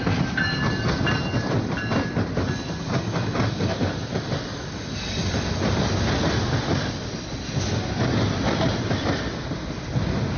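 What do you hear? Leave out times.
Intermodal freight train approaching and crossing a railroad diamond. Its rumble grows louder.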